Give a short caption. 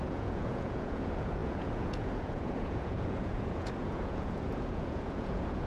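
Fast-flowing, muddy river rushing steadily over rocks, with a few faint clicks.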